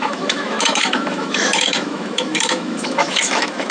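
Irregular metallic clicks and clinks from a hand tool tightening the mounting screws of an air-cooler fan motor, coming in small clusters about a second apart.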